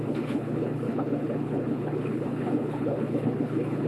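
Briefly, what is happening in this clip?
Steady, muffled water ambience, a low bubbling rush like water heard underwater.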